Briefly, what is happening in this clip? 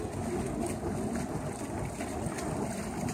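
Steady rushing noise of wind buffeting the microphone, with surf washing on the shore.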